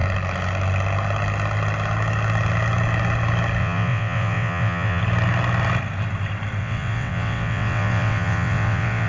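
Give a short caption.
Straight-piped Ford tractor's diesel engine running under load, a loud, steady exhaust note. It has a few brief dropouts.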